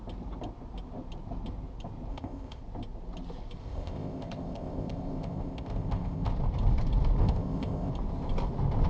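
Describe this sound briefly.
Inside a Subaru Forester's cabin, a turn-signal indicator ticks steadily while the flat-four boxer engine runs quietly.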